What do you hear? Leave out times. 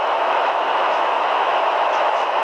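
Steady static hiss from a Grundig G4000A shortwave receiver's speaker, tuned to 27.820 MHz with no station transmitting, with a few faint clicks.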